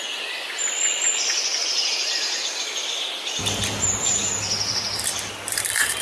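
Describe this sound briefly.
Birds chirping and calling in a series of short high calls.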